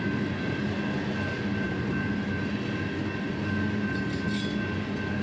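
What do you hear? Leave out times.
Double-stack intermodal well cars rolling past at a grade crossing: a steady, loud rumble of steel wheels on rail with a rhythmic clickety-clack over the rail joints.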